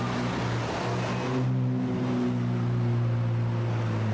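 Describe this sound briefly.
Liberty Walk Ferrari 458 Italia's V8 through an Armytrix aftermarket exhaust.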